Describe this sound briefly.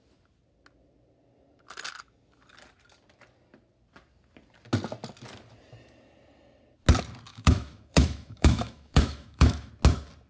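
A plastic computer mouse being struck hard.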